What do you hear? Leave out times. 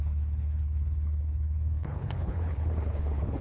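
Wind buffeting the microphone over the rumble of a Jeep driving on a dirt road.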